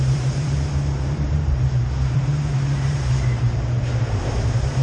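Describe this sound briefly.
Jeep Wrangler JK driving slowly through a tunnel: a steady low engine drone with the rumble of tyres over a wet, rocky floor.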